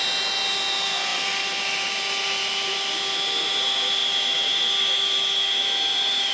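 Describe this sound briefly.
Shaper Origin handheld CNC router's spindle running while it takes a light finishing pass, shaving about fifteen thousandths of an inch off the edges of a cut. Its high whine drifts down and back up in pitch several times over a steady lower hum.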